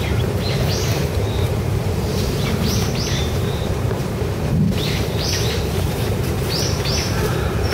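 Birds calling faintly in short, high, falling chirps, mostly in pairs about every two seconds, over a low outdoor background hum. A soft low thump about four and a half seconds in.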